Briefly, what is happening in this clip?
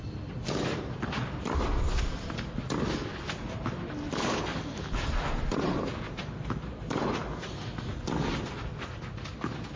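Tennis ball struck back and forth by racket strings in a baseline rally on a clay court.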